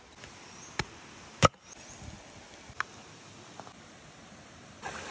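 Several short sharp knocks and taps, the loudest about one and a half seconds in, over a steady hiss of trickling water. A louder rush of flowing water comes in near the end.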